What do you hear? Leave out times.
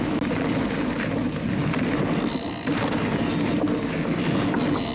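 Canyon Lux Trail mountain bike rolling along a dirt trail: steady tyre rumble and wind noise on the camera microphone, with a few knocks and rattles from the bike over bumps.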